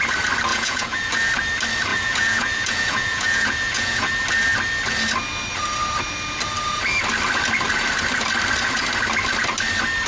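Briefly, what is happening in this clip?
Home-built ball-screw 3D printer running a print: its stepper motors whine as the print head moves.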